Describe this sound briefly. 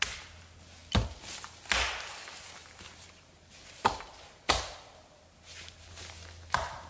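A small axe chopping into branches: about seven sharp, unevenly spaced blows.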